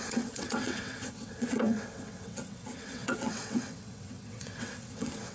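A wrench clicking and knocking against the brake line fitting at a drum-brake wheel cylinder as it is worked to crack the line loose, in scattered sharp taps, the loudest a little under two seconds in.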